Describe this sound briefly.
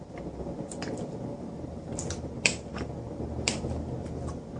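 Eating at a table: a spoon clicking and scraping against a handheld bowl in short, irregular taps, with chewing.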